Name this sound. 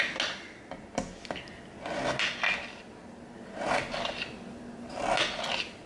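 knife cutting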